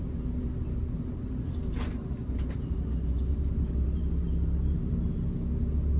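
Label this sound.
bus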